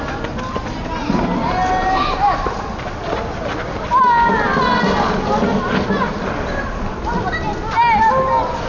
Tokyo, Arakawa, Higashinippori district - playground
kids playing in community playgroud